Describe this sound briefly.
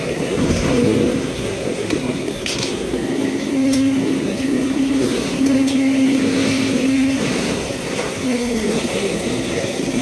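Steady mechanical noise of plastic bottle-making machinery.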